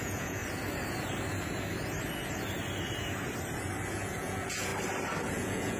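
Steady machine hum from the induction heater. About four seconds in comes a brief, loud hiss and splash: the red-hot steel knife blade is plunged into the quench bath to harden it.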